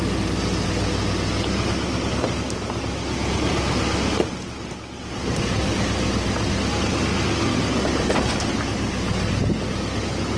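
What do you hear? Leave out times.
Pickup truck with mud-terrain tyres crawling along a rocky dirt trail: its engine runs steadily under the noise of the tyres rolling over loose stones.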